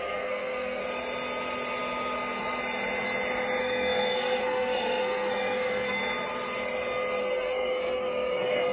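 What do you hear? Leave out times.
Airbot Supersonics Aura cordless stick vacuum running, a steady motor whine over a rush of airflow.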